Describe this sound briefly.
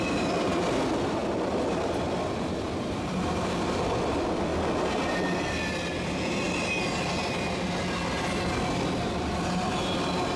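Empty autorack cars of a freight train passing close by at speed: a steady, loud rolling rumble and rattle of wheels on rail, with high, wavering squeals coming and going.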